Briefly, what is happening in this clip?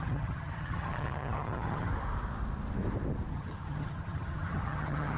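Road traffic noise.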